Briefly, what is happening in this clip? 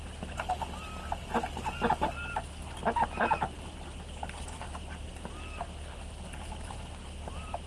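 Ducks calling now and then in short soft calls while they feed and drink.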